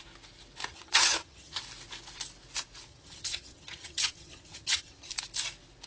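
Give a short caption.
Paper torn by hand into small scraps and pushed down into a glass jar.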